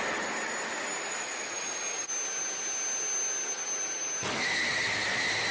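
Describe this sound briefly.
Small jet engine on a test stand running: a loud rushing blast with a high steady whine.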